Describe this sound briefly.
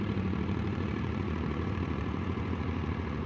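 A 480 tractor's diesel engine running steadily under load, driving a wheat thresher through its PTO shaft, mixed with the thresher's steady mechanical whirr.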